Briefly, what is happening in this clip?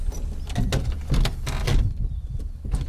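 Knocks and clicks from a Cessna 172 cabin door and its latch being handled: about half a dozen scattered taps over a steady low rumble.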